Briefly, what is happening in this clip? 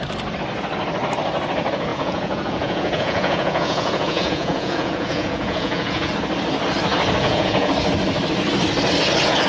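Two narrow-gauge steam locomotives, Palmerston and Taliesin, working a passenger train as it approaches. The exhaust and the wheels on the rails grow steadily louder as the train draws near.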